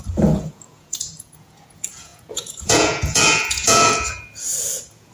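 Fingers scraping and gathering food on a metal plate. There are two short low sounds near the start, then a louder burst of scraping with a faint metallic ring a little past halfway.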